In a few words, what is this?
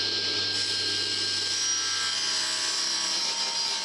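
table saw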